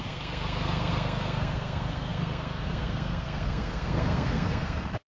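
Small boat's motor running steadily at speed as the boat moves across the water. It cuts off suddenly near the end.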